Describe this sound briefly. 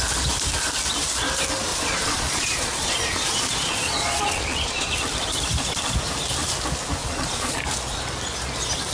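Zwartbles sheep and lambs grazing close by.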